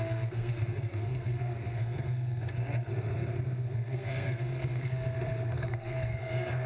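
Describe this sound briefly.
BMW E36 325's M50 straight-six racing engine heard from inside the car's cabin, pulling hard with its note climbing in pitch, over a steady low drone.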